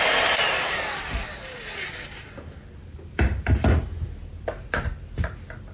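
Heat gun blowing with a steady rush, switched off with a click about half a second in, its fan whining down in falling pitch as the noise fades. A few light knocks and clicks of handling follow between about three and a half and five and a half seconds in.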